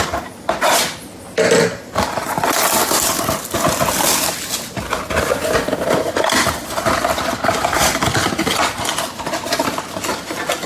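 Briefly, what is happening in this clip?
Tearing and crinkling of plastic wrap and cardboard as a Panini Select football trading-card mega box is opened and its foil packs are taken out.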